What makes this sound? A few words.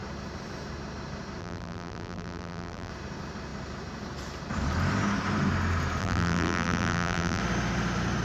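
bus engine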